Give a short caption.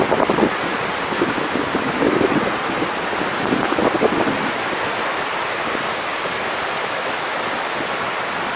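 Steady outdoor wash of wind and surf, with wind buffeting the microphone.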